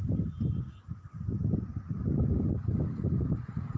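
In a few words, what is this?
truck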